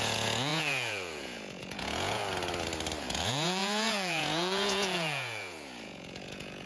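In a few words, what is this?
chainsaw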